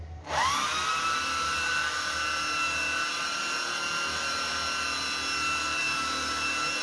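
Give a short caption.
Cordless drill motor spinning.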